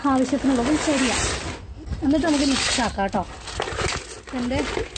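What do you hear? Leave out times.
A woman speaking in short phrases, with bursts of rustling and scraping between them.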